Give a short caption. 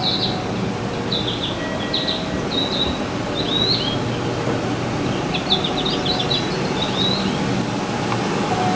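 Bird chirps in several short, quick runs, played from a station guidance speaker, over a steady hum from the standing electric train.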